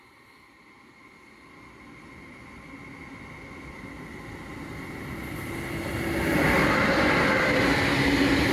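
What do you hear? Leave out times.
Freight train of tank wagons hauled by a class 186 Bombardier TRAXX electric locomotive passing.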